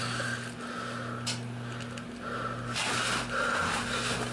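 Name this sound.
breathing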